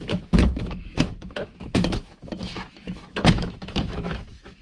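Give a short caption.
Irregular knocks, thunks and rubbing as hands work under the car against its plastic undertray and the parts around the oil filter.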